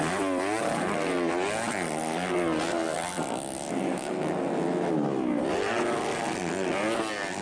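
Underbone race motorcycles on a dirt grasstrack, engines revving hard, their pitch rising and falling again and again as the riders work the throttle and change gear.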